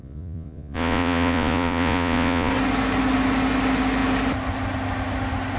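Electric fan blowing air through a car heater core, a steady hum with a rush of air. It starts abruptly about half a second in and drops away just before the end.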